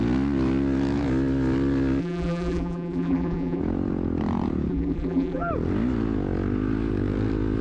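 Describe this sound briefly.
Honda CRF450R dirt bike's single-cylinder four-stroke engine revving hard under load up a sand dune, its pitch rising and falling with the throttle and gear changes.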